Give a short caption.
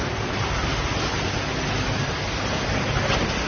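Packing machine running: a steady, dense mechanical noise with a few faint clicks.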